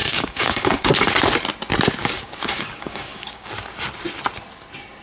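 Crinkling of a plastic blind bag and rustling of a folded paper checklist as it is pulled out and opened up. The sounds are busiest in the first two seconds or so, then thin to a few light ticks.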